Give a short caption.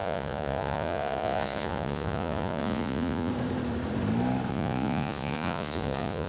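Two-stroke enduro dirt bike climbing a steep rocky hill, its engine revving up and down again and again as the rider works the throttle for grip.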